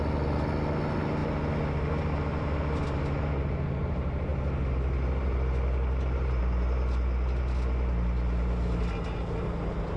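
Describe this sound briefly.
MAN LE280B 4x4 truck's diesel engine running as the truck is driven, its pitch shifting with engine speed.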